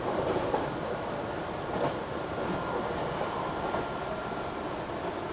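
Meitetsu 3300 series electric train (set 3312F) under way: a steady rumble of wheels on rail with a faint whine over it for a few seconds, and a louder knock near the end.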